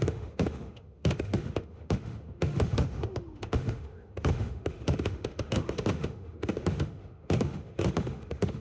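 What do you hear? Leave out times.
Aerial fireworks bursting in a rapid, near-continuous string of sharp bangs, deafening.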